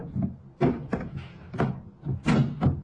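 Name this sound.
plastic items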